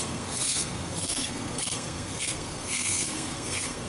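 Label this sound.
razor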